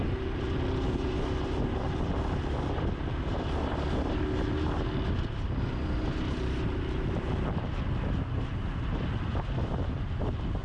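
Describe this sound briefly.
Honda Super Cub C125's single-cylinder engine and exhaust running while riding.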